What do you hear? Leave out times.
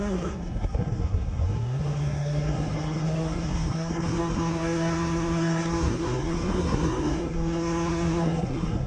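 Engine of a four-cylinder Hornet-class dirt track race car heard from inside the cockpit, running hard at steady high revs.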